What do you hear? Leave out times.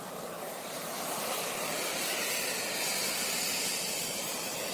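Small gas turbine of a radio-controlled Boomerang model jet running as the model taxis out: a loud, steady rush of jet noise with a thin high whine over it.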